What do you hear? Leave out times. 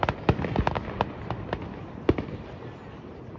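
Aerial fireworks shells bursting one after another in sharp bangs, about a dozen at irregular intervals.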